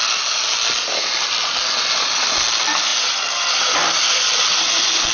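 Small battery-powered toy train engine running along plastic track: a steady whir with faint scattered clicks.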